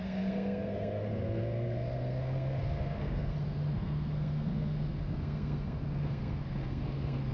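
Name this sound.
motorcycle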